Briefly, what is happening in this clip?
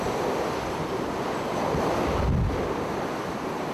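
Hurricane-force wind and driving rain blowing steadily, a loud, continuous, train-like rumble.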